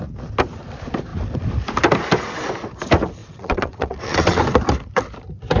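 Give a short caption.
Plastic wrapping crinkling and cardboard toy boxes being handled.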